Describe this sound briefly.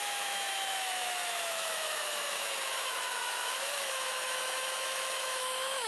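Power drill boring a hole through a small block of wood with a twist bit.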